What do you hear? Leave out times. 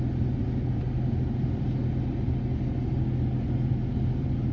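Empty coal hopper cars of a freight train rolling past with a steady rumble, under a constant low hum.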